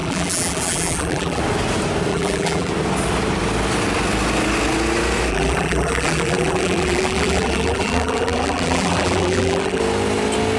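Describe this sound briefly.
Diesel engines of heavy tractor-trailer trucks passing close by, their engine notes rising slowly as they pull away and gain speed, over general road traffic.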